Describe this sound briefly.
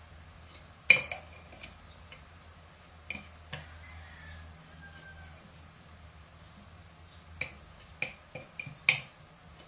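Metal spoon stirring a crumbly cinnamon-sugar filling in a ceramic baking dish.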